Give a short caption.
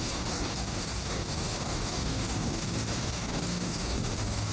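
Water leaking from the repair coupling on a buried water main, a steady hiss of running water, with road traffic rumbling past.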